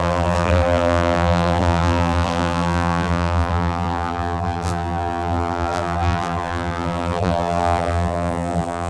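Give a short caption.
Steady outdoor hum of road traffic.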